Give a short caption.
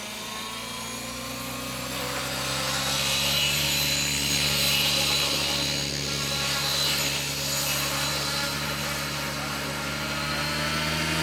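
Electric Align T-Rex 600 EFL Pro model helicopter spooling up on the ground.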